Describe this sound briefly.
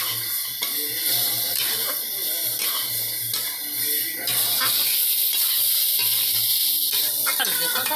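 Chicken pieces and ground spices sizzling in oil in a large metal kadai, stirred with a metal spatula that scrapes and clicks against the pan at irregular intervals.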